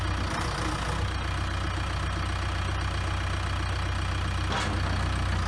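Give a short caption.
JCB 3DX backhoe loader's 4.8-litre four-cylinder ecoMAX diesel engine running steadily near idle while the front loader arm is raised, with three brief knocks spread through.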